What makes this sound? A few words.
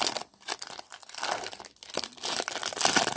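pack wrapper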